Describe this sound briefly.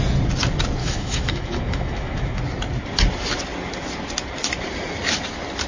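Hands reassembling a Bosch 18V lithium-ion power tool battery pack: scattered light clicks and taps of plastic case parts and cells over a faint rustle of insulation being handled.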